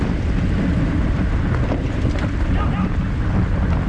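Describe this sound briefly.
Steady wind buffeting on a bicycle-mounted action camera's microphone at racing speed, with a few faint clicks through it.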